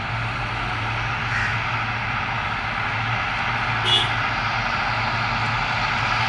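Buddha Air ATR 42-500's twin turboprop engines and propellers running at low power as the aircraft rolls slowly along the runway toward the listener: a steady low hum under a broad whine, growing gradually louder. A brief high-pitched sound cuts in about three and a half seconds in.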